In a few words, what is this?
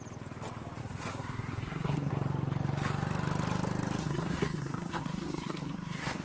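engine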